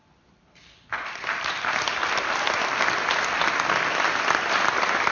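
Audience applauding. After about a second of hush the clapping breaks out suddenly and stays loud and steady: applause at the end of a performance.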